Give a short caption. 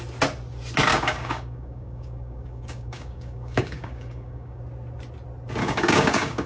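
Plastic baby bottles and their packaging being handled and unpacked: irregular clicks, taps and crinkles of plastic.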